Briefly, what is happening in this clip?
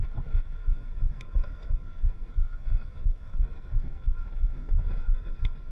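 Mountain bike ridden over a rough dirt trail, heard through a handlebar-mounted camera.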